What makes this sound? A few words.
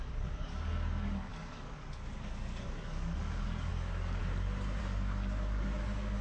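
grader engine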